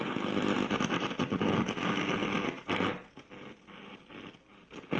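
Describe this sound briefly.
iBell Castor FM660BT multiband radio's speaker hissing and crackling with static in stretches that surge and drop as the dial is tuned. The owner blames the crackle on interference from chargers and machines running nearby.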